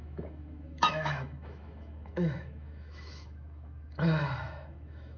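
A man's pained, breathy gasping cries, three of them, each sliding down in pitch, as he reacts to the burn of an extremely hot chili chip.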